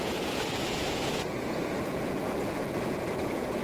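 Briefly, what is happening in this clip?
Shallow, stony river flowing steadily: a constant rush of water.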